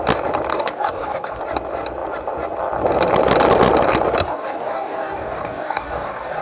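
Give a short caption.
Model garden-railway locomotive running along its track.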